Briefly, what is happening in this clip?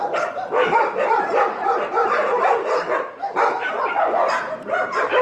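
Several dogs barking at once, their barks overlapping in a loud, continuous din with no pause.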